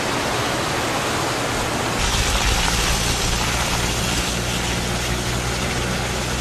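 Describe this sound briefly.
Outdoor sound from several shots cut together.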